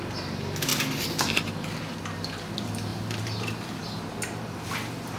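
Crinkling of a plastic packet and rustling of thin spring-roll wrapper sheets being handled, in irregular clicky bursts that are loudest about half a second in. A low steady hum runs underneath.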